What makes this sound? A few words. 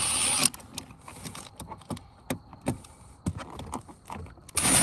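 cordless drill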